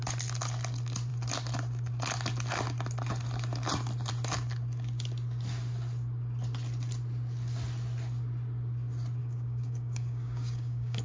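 A foil Pokémon TCG booster pack crinkling and tearing as it is opened. Dense sharp crackles come in the first five seconds or so, then only a few soft rustles as the cards are handled.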